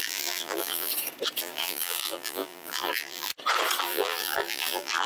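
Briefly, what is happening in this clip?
A person biting and chewing crispy bone-in fried chicken: a close, irregular run of crisp crunches from the battered coating.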